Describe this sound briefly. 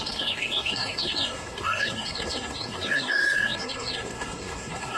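Kecial kuning (yellow white-eye) birds calling noisily.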